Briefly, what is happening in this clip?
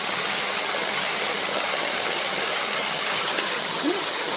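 Steady rush of a small forest waterfall and the stream water around it.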